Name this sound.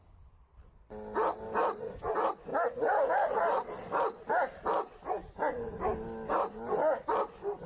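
dog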